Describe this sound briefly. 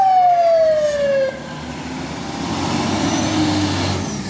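Fire apparatus sirens on a run.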